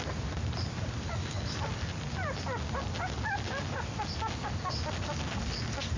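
Miniature dachshund puppies making short high squeaks and whimpers while suckling from their mother, many in quick succession through the middle, over a low rumble.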